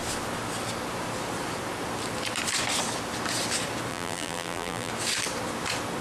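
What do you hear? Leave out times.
Sticker paper and metal tweezers being handled on a planner page.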